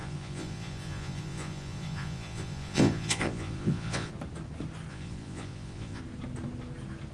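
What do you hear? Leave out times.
A few sharp clicks and taps of a plastic model-kit sprue being handled and worked with a hobby knife, irregularly spaced.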